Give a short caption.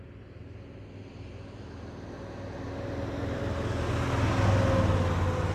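A road vehicle approaching and passing by.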